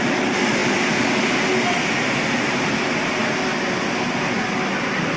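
JCB backhoe loader's diesel engine running steadily at close range.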